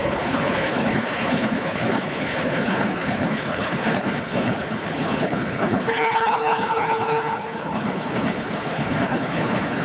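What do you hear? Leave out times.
HXD1D electric locomotive and its passenger coaches running past with a steady loud rail noise.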